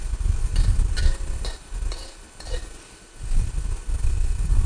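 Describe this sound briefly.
Metal ladle and wok spatula clinking and scraping against a wok, with scattered irregular clicks and a few dull knocks, while kimchi and rice cakes are stirred as their sauce cooks down.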